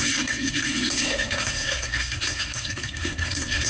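Folded paper prompt slips rattling inside a glass clip-top jar as it is shaken: a run of faint, quick light ticks and rustles.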